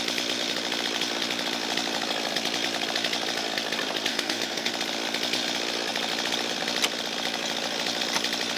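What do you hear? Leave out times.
A handheld power tool's small engine running steadily at high speed with a broad rushing noise.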